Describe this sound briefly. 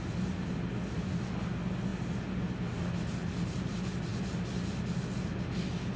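Restaurant exhaust hood fan running with a steady low hum, over the scrubbing of a hot flat-top griddle with a scouring pad and water, the water sizzling and steaming on the hot steel.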